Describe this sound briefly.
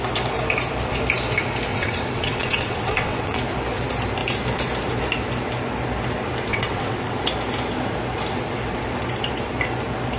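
Battered onion rings deep-frying in a pot of hot oil.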